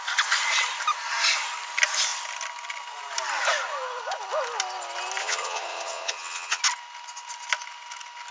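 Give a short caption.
Hand tools and metal door parts clicking and rattling as a pickup truck's door lock parts and door panel are reassembled: a long run of quick clicks, with a steady high tone under them.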